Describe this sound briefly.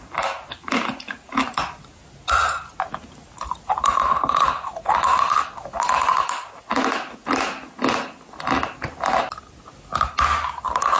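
Dry, brittle white clay being bitten and chewed close to the microphone.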